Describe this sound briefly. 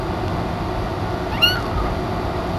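Kitten mewing: a few faint, short high mews.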